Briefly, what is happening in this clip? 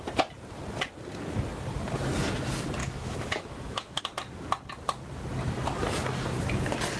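Rustling with many scattered light clicks and taps, the sound of things being handled close to the microphone.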